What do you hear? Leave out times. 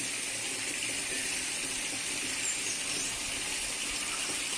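Steady rush of running water, even throughout.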